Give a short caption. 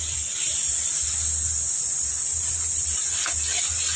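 Steady, high-pitched chorus of forest insects.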